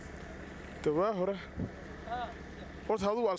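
A man speaking in short bursts with pauses, over a steady low rumble of street traffic.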